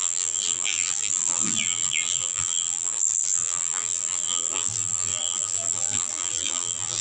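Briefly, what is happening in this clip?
Steady high-pitched insect drone.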